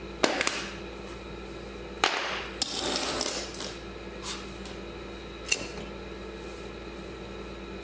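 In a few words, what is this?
impact wrench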